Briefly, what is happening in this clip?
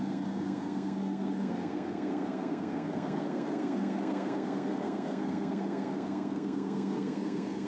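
Truck-mounted borewell drilling rig running steadily while drilling, a loud machine drone with steady humming tones.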